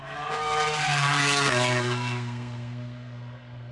Silverstone Circuit, Towcester, UK - british motorcycle grand prix 2022 ... moto grand prix ...
british motorcycle grand prix 2022 ... moto grand prix qualifying two ... dpa 4060s on t bar on tripod to zoom f6 ...